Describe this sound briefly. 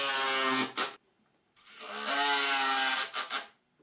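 Cordless drill driving screws into a plywood staircase.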